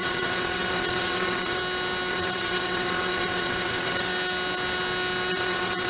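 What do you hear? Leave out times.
Electric motor and propeller of an FMS Red Dragonfly RC model plane running steadily under power, heard from a camera on the plane as a steady whine rich in overtones.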